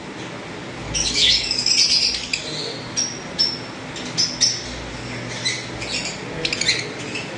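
A cage of lovebirds chirping and chattering: many short, sharp, high-pitched calls overlapping, busiest from about a second in, then coming in scattered bursts.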